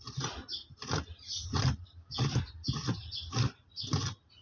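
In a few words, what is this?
digging tool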